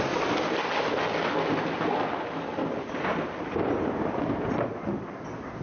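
Thunder from a close lightning strike: a sudden sharp crack, then crackling, rumbling thunder with repeated loud peaks for several seconds, slowly easing off.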